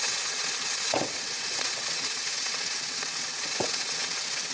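Sliced onions and turmeric frying in mustard oil and a little water in a steel pan: a steady sizzle with two sharp pops, one about a second in and one near the end.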